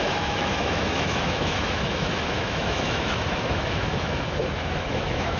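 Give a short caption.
Freight train passing: a Freightliner Class 66 diesel locomotive hauling empty container flat wagons, its wheels clattering over the rail joints.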